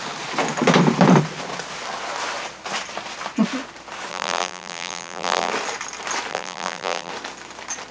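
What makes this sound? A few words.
clothing rustle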